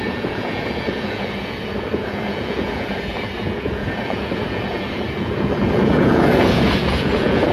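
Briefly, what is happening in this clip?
LHB passenger coaches of an express train rolling past at speed close by. The wheels clatter over the rail joints in a continuous rumble that swells and eases several times.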